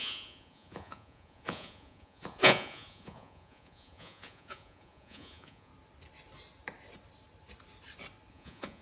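Chef's knife chopping bacon into small dice on a plastic cutting board: irregular knife strokes and scrapes against the board, with one much louder chop about two and a half seconds in.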